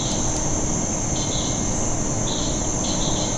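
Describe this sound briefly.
Insects calling.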